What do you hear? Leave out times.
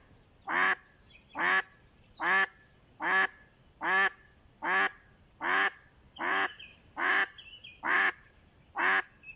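Live decoy hen duck quacking to lure drakes.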